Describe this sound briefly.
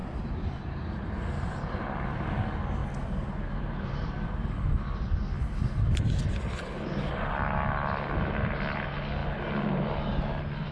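Police helicopter circling overhead.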